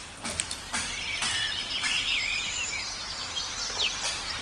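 A few sharp clicks as a plastic water-bottle cap is twisted open. A bird sings from about one and a half seconds in, over steady outdoor background noise.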